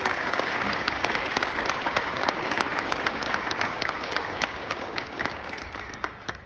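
Small audience applauding, a dense patter of hand claps that thins out and dies away near the end.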